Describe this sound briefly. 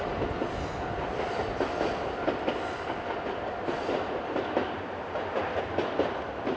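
A level-crossing warning bell ringing.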